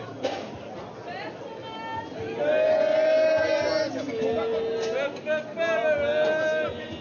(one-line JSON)
{"title": "Bruxelles, Belgium - Sainte-Catherine district", "date": "2018-08-25 14:50:00", "description": "The very lively area of the Sainte-Catherine district in Brussels. In first, gypsies playing accordion near the restaurant terraces. After, the Nordzee / Mer du Nord restaurant, where a lot of people eat mussels and white wine. There's so much people that the salespersons shout and call the clients. This day everybody is happy here !", "latitude": "50.85", "longitude": "4.35", "altitude": "18", "timezone": "GMT+1"}